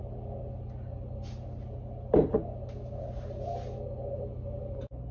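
Cream pouring from a glass jar into a stainless steel pot, a low steady pouring noise, with one sharp knock about two and a half seconds in.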